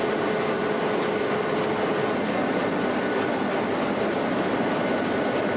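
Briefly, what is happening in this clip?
Strecker sheeter running.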